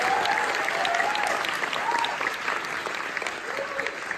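Theatre audience and cast applauding, with a few cheering voices in the first couple of seconds. The clapping gradually dies down.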